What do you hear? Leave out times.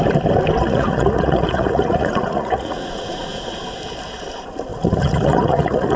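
Scuba diver breathing through a regulator underwater.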